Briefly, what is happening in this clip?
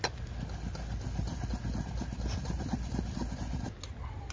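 Campfire coals crackling and sizzling under the grill.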